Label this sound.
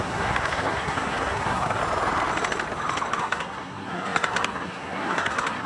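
steam train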